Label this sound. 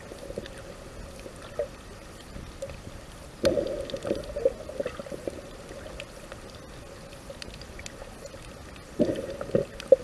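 underwater gurgling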